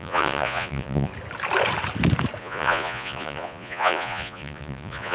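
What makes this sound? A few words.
water splashing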